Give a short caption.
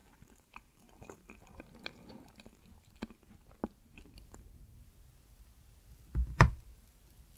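A fork cutting down through a slice of chocolate cheesecake and its Oreo cookie crust, with small crumbly crunches and clicks.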